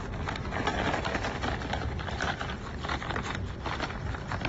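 Chopped pecans shaken from a bag, the pieces pattering onto sugar-coated bread slices with some crinkling of the bag: a faint run of irregular light ticks.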